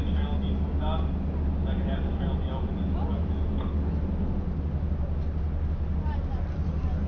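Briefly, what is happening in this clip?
A standing Long Island Rail Road diesel train with bi-level coaches idles at the platform, giving a steady low rumble throughout.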